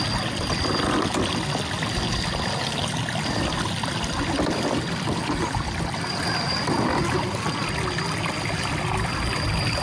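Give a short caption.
1/10-scale FMS LC80 RC crawler wading through a shallow rocky creek: water splashing and trickling around its tyres, with a few sharp knocks as it climbs over stones. A faint high whine comes and goes.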